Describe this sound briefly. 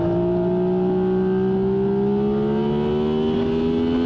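Sport motorcycle engine at track pace, heard from an onboard camera: the pitch climbs under acceleration, steps abruptly at gear changes, and drops away under braking into corners. Wind rush runs over it throughout.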